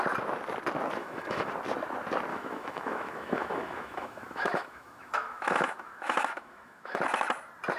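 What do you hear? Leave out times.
Airsoft rifles firing.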